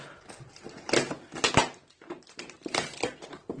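Paper gift wrapping crinkling and rustling in hands as a present is unwrapped, in a few short crinkles about a second in, near two seconds and around three seconds.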